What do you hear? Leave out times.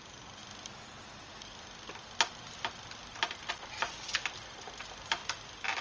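Plastic propeller clicking and knocking against the shaft of an electric trolling motor as it is pushed and twisted on by hand.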